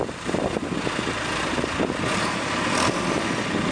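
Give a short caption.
Backhoe loader's diesel engine running steadily as the machine moves back and forth clearing snow.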